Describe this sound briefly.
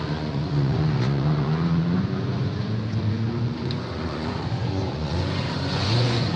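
Engines of several demolition derby cars running and revving together, their pitch rising and falling over and over without a break.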